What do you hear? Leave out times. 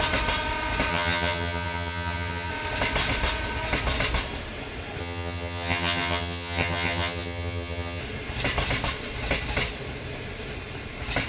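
Laos–China Railway Lane Xang electric multiple unit passing at speed.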